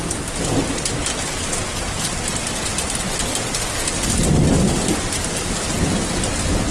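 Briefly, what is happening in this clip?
Steady rain falling.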